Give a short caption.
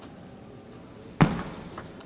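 Table tennis ball clicks.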